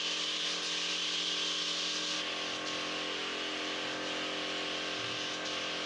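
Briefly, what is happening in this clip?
Hose-fed spray gun hissing steadily as it sprays varnish onto a wooden door, over a steady machine hum.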